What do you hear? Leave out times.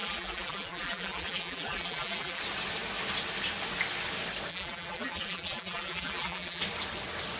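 Cold water pouring from an overhead rain shower head, the spray splashing on a person's body and the tiled floor.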